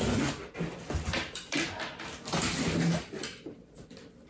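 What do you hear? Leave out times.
Irregular clicks and scrapes of a utility knife being handled and worked against a cardboard box.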